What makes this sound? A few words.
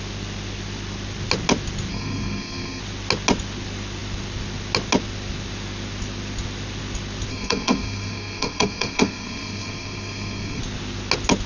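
computer mouse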